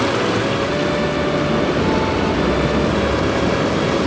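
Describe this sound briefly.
Steady rushing of the Tama River's mountain-stream water, an even, unbroken roar.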